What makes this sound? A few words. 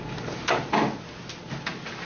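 chair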